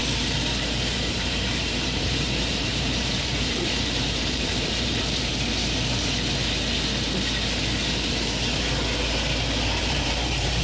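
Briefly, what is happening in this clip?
Steady sizzle of chicken legs frying in lard in a covered pan, over a constant low rumble.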